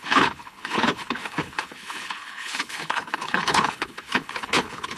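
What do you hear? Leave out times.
Dense metallic clinking and rattling: many small sharp knocks and clicks in quick, irregular succession, as of small hard objects being handled.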